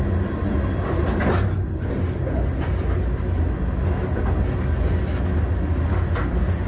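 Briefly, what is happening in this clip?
A freight train rolling, heard from aboard one of its cars.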